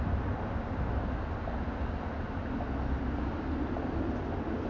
Brussels, Merode at night.
Bruxelles, Mérode la nuit.